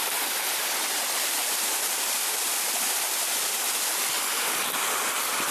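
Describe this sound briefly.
Steady rushing of a stream, an even hiss of running water with a few faint ticks.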